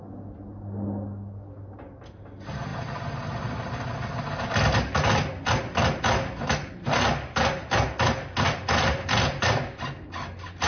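Cordless drill driving a self-tapping screw into a corrugated steel fence panel: the motor runs, then about two seconds later a quick, irregular run of loud sharp clicks, about three a second, as the screw bites into the sheet metal.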